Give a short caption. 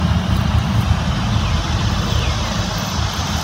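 Steady outdoor background noise: a low, unsteady rumble under an even hiss, with no distinct events.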